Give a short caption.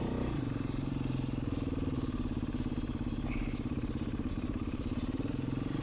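Beta enduro dirt bike engine running at low revs.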